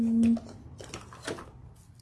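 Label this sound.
paint tube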